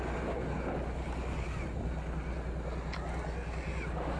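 Fishing boat's engine running with a steady low hum under wind and sea water splashing alongside the hull. A single sharp click about two and a half seconds in.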